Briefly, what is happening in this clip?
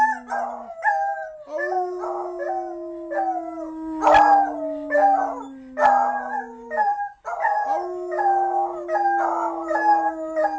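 Two beagles howling together.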